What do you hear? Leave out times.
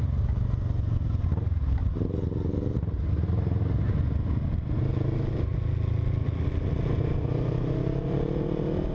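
Motorcycle engine heard from the rider's seat while riding, running loud and steady. Its pitch climbs and falls back several times as it accelerates and shifts gear.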